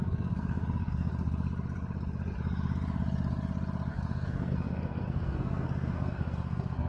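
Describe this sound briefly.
Lifan 24 hp petrol engine of a homemade karakat running under way, heard from the seat.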